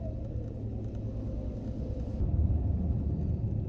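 Vehicle driving on a rough dirt road, heard from inside: a steady low rumble of engine and tyres that gets a little louder about halfway through.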